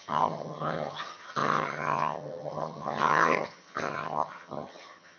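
A dog growling and grumbling in several long, wavering bouts, the insistent vocalizing of a dog demanding attention.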